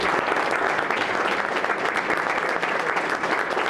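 An audience applauding: many people clapping in a dense, unbroken stream.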